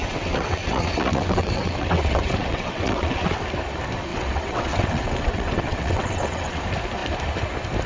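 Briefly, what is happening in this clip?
Passenger train running along the track, heard close up from the open side of a moving coach: a steady rushing rumble with wheels clattering over rail joints.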